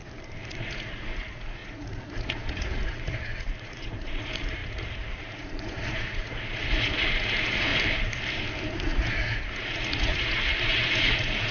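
Skis hissing through deep powder snow, the hiss swelling and fading with each turn and growing louder as the skier gains speed, over wind rumbling on a helmet-mounted camera.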